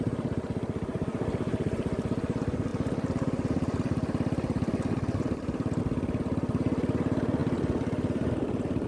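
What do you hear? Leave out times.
Motorcycle engine running steadily while riding along a dirt track, with low wind rumble.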